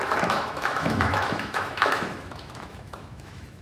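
A run of light taps and knocks over a noisy hiss, busiest in the first two seconds and then fading away.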